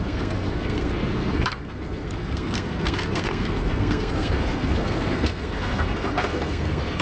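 Metal tongs clicking and scraping against steel serving trays and a foil food tray, a few separate clicks over a steady low rumble.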